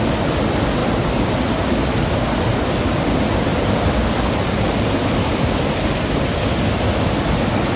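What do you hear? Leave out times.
Mountain stream rushing through rapids between boulders, a steady whitewater rush.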